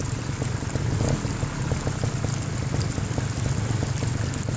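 Trials motorcycle's single-cylinder engine running steadily at idle, a low even burble.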